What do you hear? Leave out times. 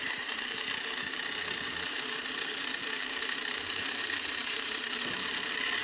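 A steady engine-like drone from the scale RC truck, running evenly at one pitch with no revving.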